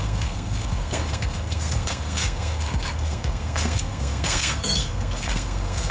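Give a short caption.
Scattered metal clicks and knocks of hand tools and parts being handled on a small-block Ford engine block during camshaft removal.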